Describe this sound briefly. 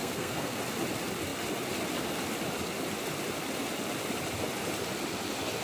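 Shallow rocky stream rushing over a small cascade: a steady, even rush of water.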